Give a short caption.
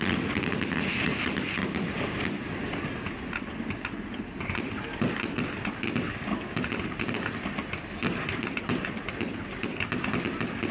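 Fireworks display: aerial shells bursting in quick, overlapping succession.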